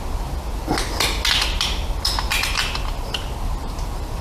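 Light metallic clicks and taps, a few a second and bunched in the middle, as a Honda CBX connecting rod and its bearing cap are worked apart by hand.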